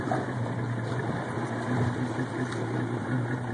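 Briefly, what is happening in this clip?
Boat engine running steadily at idle, a low hum under a rush of wind and water noise.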